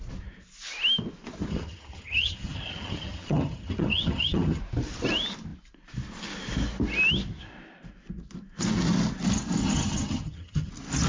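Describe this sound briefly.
A cardboard box being handled and cut open with a meat cleaver: rustling, scraping and knocking, with scattered short rising squeaks.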